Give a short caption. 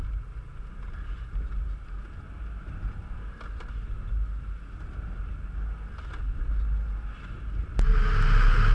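Subaru Impreza turbo's flat-four engine running hard at racing speed on a wet track, heard with wind and water-spray noise from a camera outside the car.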